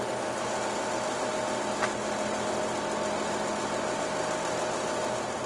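A loud, steady motor drone with several held tones, starting abruptly and cutting out for an instant near the end.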